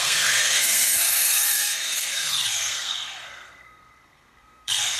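DeWalt sliding compound miter saw starting and cutting through a 4x4 wood post on a bevel, then the blade winding down with a falling whine. The saw sounds again in a short, sudden burst near the end.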